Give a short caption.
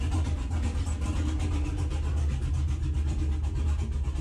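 6.0-litre LS V8 engine idling steadily, now firing on all eight cylinders after three injectors that were not injecting were replaced.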